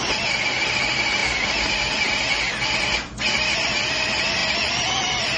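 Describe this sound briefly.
Cordless USB mini food processor running, its small motor giving a steady whine as the blades chop peeled garlic.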